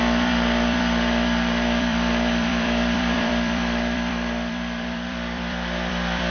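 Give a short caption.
Air compressor motor running steadily with a constant low hum, refilling after spray-gun use, under the blowing of a heat gun drying the fresh paint.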